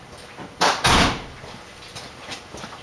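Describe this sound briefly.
A 2005 Dodge Sprinter's turbodiesel engine is run hard at high revs and heard right at the tailpipe, a loud hissing exhaust rush with the revs swinging up and down.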